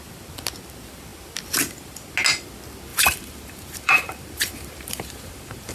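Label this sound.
slime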